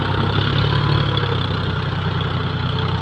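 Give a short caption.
John Deere tractor's diesel engine running steadily under load as it pulls a tine cultivator through soil.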